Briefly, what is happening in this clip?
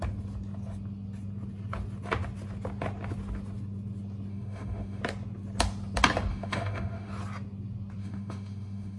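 Plastic clicks, scrapes and light knocks as the top and air filter covers of a Craftsman chainsaw are worked loose and lifted off by hand.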